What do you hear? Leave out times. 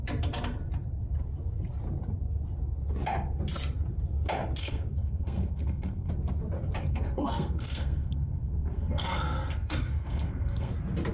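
Scattered sharp clicks and clanks of hand tools and metal parts being handled while a car part is bolted back on.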